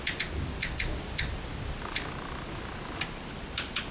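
Rotary selector switch on a Marantz 3650 preamp clicking through its detents as the knob is turned back and forth by hand, about a dozen sharp clicks in uneven bunches. The switch is being worked to spread freshly sprayed contact cleaner over corroded contacts that make the audio crackle.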